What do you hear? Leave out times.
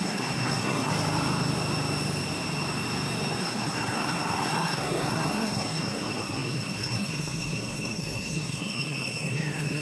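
Tropical forest ambience.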